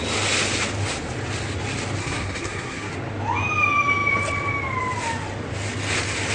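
One long animal call, rising sharply and then falling slowly over about two seconds, a little past the middle. Plastic bags crinkle as they are handled.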